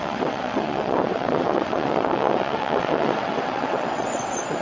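Road traffic: motorcycles and a car passing close by, a steady mix of small-engine and tyre noise.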